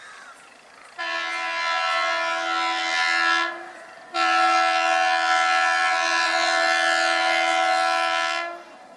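Electric suburban train's horn sounding twice with a steady tone, first a blast of about two and a half seconds, then after a short break a longer one of about four seconds. Near the end a rising rumble of the train getting under way builds up.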